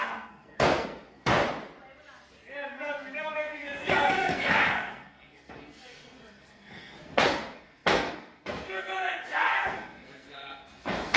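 Sharp thuds on a wrestling ring, one pair about half a second in, another pair about seven and a half seconds in and one more near the end, between people shouting.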